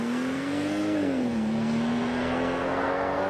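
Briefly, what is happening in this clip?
Sports cars accelerating hard one after another, each engine rising in pitch through the gears and dropping sharply at every upshift.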